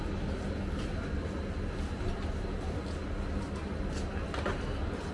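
Passenger train running: a steady low rumble with a constant hum, and one short sharp clack near the end.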